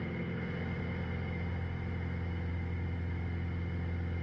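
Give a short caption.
Steady drone of a Piper PA-46 Malibu's turbocharged six-cylinder piston engine and propeller, heard inside the cabin during a climb at climb power.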